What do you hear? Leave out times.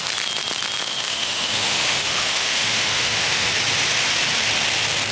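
Two Leslie Wondercone cone fountains (small category F1 fireworks) spraying sparks with a steady rushing hiss and fine crackling.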